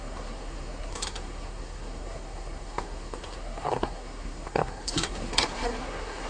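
Scattered faint clicks and light knocks, irregular and a few at a time, bunched toward the second half, over a low steady hum.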